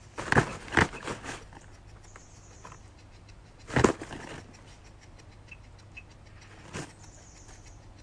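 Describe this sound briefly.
Scattered sharp knocks and rustles of cardboard and packing as an Arctic fox noses and bumps into a box stuffed with shredded packing.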